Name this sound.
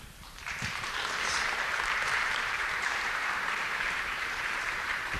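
audience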